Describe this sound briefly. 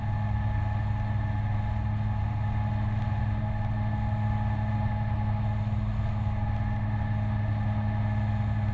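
SYM Citycom S 300i scooter's single-cylinder engine running at a steady cruising speed, an even drone, with wind rumbling on the microphone.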